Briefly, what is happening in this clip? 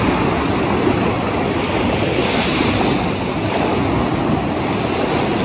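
Small sea waves breaking and washing over a rocky, shallow shore.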